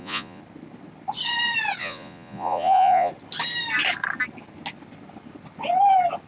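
Kitten meowing, about five high-pitched meows in a row, the first and last drawn out and falling in pitch.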